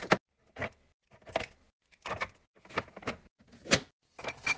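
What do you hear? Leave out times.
Groceries being stacked into a refrigerator: a steady run of short clinks, knocks and clunks as glass drink bottles, cans and packaged foods are set down on shelves and into clear plastic fridge bins.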